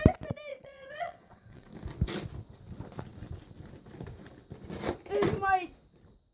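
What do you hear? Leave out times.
Children's voices.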